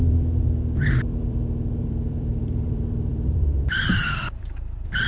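Maruti Suzuki Ertiga's engine running steadily, heard from inside the car, with a short high chirp about half a second in and two brief high two-toned sounds near the end.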